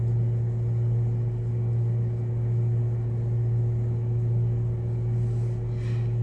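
Steady low hum with a fainter steady higher tone, and a faint brief sound about five and a half seconds in.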